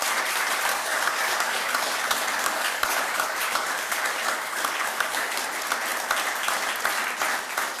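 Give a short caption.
Audience applauding.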